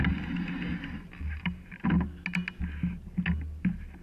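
Sharp knocks and clatters of a mountain bike being handled, the loudest just after the start and a quick cluster about two seconds in, over a low steady rumble.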